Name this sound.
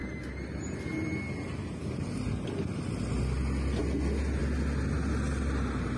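engine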